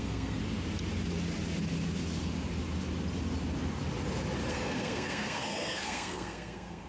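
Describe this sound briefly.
Sumber Alam intercity coach approaching and passing close by, its diesel engine running steadily.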